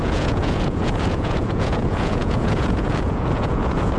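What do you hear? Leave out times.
Steady wind buffeting on the microphone of a helmet-mounted camera, with a low rumble of air and road noise, from an electric motorcycle riding at highway speed, about 68 mph.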